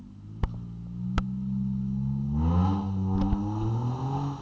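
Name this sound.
jeep engine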